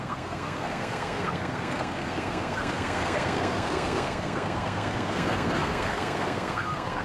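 Wind and choppy water lapping on a lake surface, a steady rushing wash, with a few faint short calls scattered through it.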